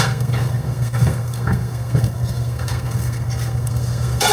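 Light clicks and taps of kitchen dishes and utensils being handled over a steady low hum, with a loud clatter near the end.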